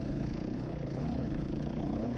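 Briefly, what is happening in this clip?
Enduro dirt bike engine running under load as the bike is ridden along a forest trail, its pitch rising and falling with the throttle.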